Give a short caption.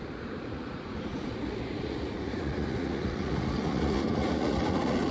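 Tram running along the track toward the listener.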